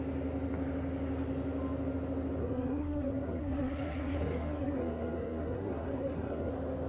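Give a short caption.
Bobcat compact track loader's diesel engine running steadily at working speed, with a constant whine held over its hum.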